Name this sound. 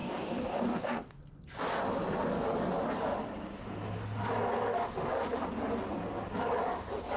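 undercarriage washing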